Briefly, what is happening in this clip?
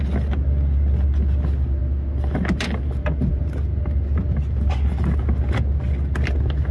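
Sharp clicks and clatters of parts being handled inside a car door stripped of its trim panel, a few at a time over a steady low hum.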